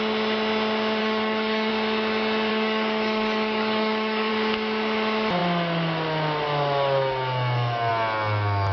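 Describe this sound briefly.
Variable-speed electric motor spinning a wheel.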